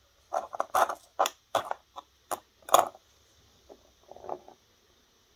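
Small Dremel accessories and their plastic packaging being handled and set down on a mat: a quick run of clicks and rustles over about three seconds, then a shorter patch of rustling about four seconds in.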